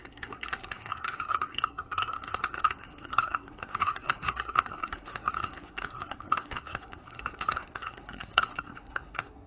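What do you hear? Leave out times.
A metal spoon stirring in a glass cup, clinking against its sides. A few loud clinks come first.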